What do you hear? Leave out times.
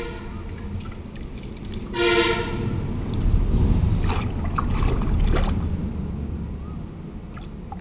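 Hands sloshing and splashing through shallow muddy water.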